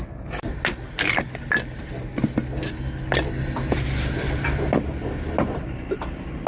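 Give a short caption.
Slow, irregular chopping: about a dozen sharp knife strokes on a board, with some scraping between them.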